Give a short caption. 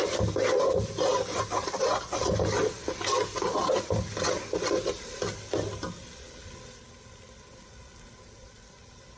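A metal spatula scraping and stirring thick semolina halwa against the sides and bottom of an aluminium pot, in quick irregular strokes, as the mixture cooks in ghee.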